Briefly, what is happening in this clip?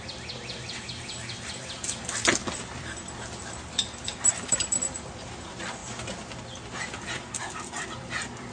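Boston terriers at play, chasing each other, with dog noises and scuffling.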